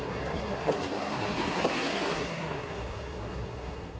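City transit bus pulling away and passing, its engine and tyre noise swelling to a peak about halfway and then fading, with two short knocks about a second apart.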